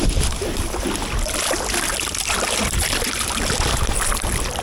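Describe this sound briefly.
Lake water sloshing and lapping.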